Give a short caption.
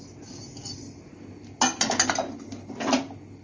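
Metal spatula scraping and clinking against a steel kadai in quick, irregular strokes, stirring cumin seeds that are dry-roasting with no oil, so there is no sizzle.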